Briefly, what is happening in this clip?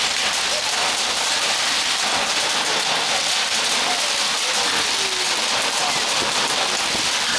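Heavy downpour mixed with hail pelting the ground: a steady, dense hiss with many fine pattering impacts, unchanging throughout.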